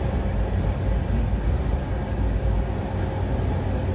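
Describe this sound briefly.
Running noise of a moving train heard from inside the carriage.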